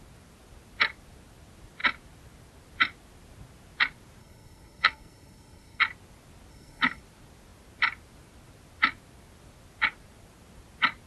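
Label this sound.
clock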